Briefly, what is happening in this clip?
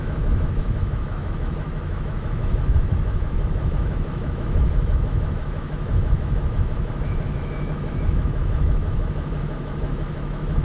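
A 4x4 vehicle driving: a steady low rumble of engine and tyres.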